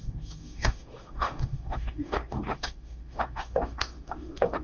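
Close-miked mouth sounds of a person eating curry and rice by hand: chewing with irregular wet smacks and clicks.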